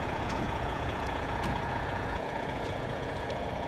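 Fire truck diesel engines running, a steady low drone with no breaks.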